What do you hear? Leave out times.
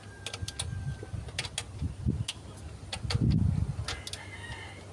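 A hand ratchet and socket working on the camshaft bearing-cap bolts of an open engine.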